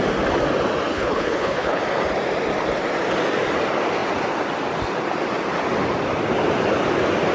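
Ocean surf breaking and washing over shoreline rocks: a steady rush of water with no single crash standing out.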